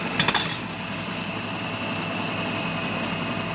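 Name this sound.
food processor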